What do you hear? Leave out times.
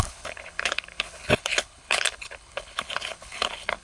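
Pastel sticks and a plastic pastel case handled: irregular sharp clicks and clatters of the sticks knocking against each other and the case.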